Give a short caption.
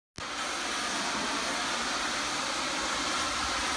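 Hot-water pressure washer running, its high-pressure spray hissing steadily against a brick wall.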